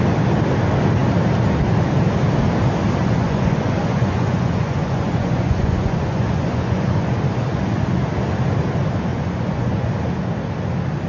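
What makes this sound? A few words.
rain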